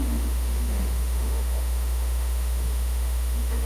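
Steady low electrical hum under quiet room tone.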